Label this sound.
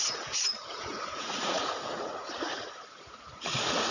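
waves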